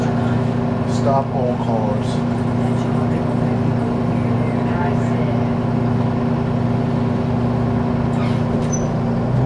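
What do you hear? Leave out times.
Detroit Diesel 6V92 two-stroke V6 diesel of a 1991 Orion I bus heard from inside the passenger cabin, running with a steady drone for most of the stretch.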